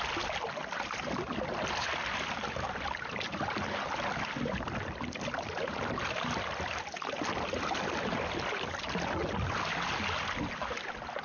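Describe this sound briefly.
Water splashing and lapping against the nose of a stand-up paddleboard as it is paddled across a pond.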